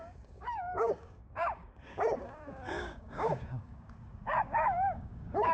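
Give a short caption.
Chihuahua yapping at a fence.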